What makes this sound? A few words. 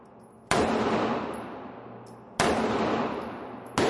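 pistol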